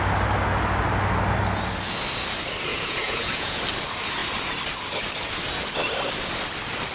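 From about two seconds in, a small angle grinder's cut-off wheel cutting through steel frame tubing with a steady high grinding rush. Before that there is only a low hum.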